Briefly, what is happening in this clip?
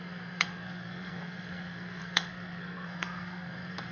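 Spaghetti boiling in an aluminium pot on a gas burner: a steady bubbling hiss over a low, even hum, with a few sharp ticks scattered through it.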